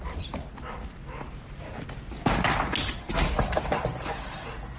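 A Rottweiler playing with a rubber tyre on brick paving: irregular scuffs, scrapes and knocks of the tyre against the paving, with the dog's claws clicking on the hard ground. The loudest scraping comes about two and a half seconds in.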